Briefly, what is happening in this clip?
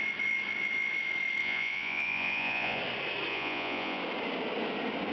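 Airbus A310 airliner's twin turbofan engines making a low, gear-down pass: loud, steady jet engine noise with a high whine.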